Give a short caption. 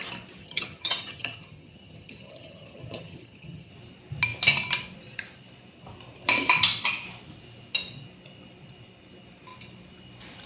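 Metal spoons clinking against glass and ceramic serving bowls: a handful of sharp, ringing clinks in irregular clusters.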